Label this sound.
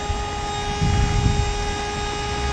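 air pump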